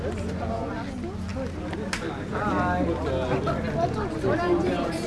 Euphrasian Basilica, Poreč, Croatia - saturday noon
languages, steps and other voices ...